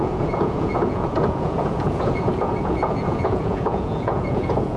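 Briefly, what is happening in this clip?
Metro escalator running as it carries a rider up: a steady mechanical rumble from the moving steps and drive.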